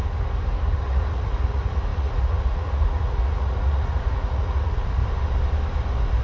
Pontop Pike transmitting station, County Durham, UK - Pontop Pike transmitting station
Recording facing Pontop Pike transmitting station. Sound of generator in station, birds and cars on road in distance. Recorded on Sony PCM-M10.
Stanley, UK, 24 August 2016, 20:00